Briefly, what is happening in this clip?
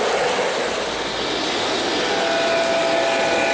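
O-gauge three-rail model trains running past close by: a steady rush of wheels rolling on metal track.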